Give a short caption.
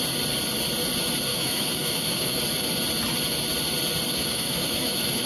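TIG welding arc on thin 16-gauge stainless steel sheet.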